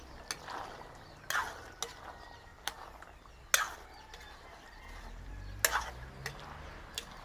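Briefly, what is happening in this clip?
A metal spatula clinking and scraping against a large aluminium wok, with scattered knocks, as chopped broccoli is tipped in and stirred through beef in thick sauce.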